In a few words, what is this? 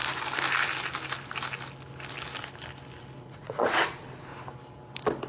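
plastic bag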